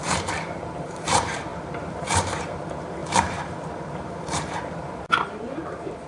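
Kitchen knife chopping through a bunch of fresh coriander on a wooden cutting board, six strokes at about one a second.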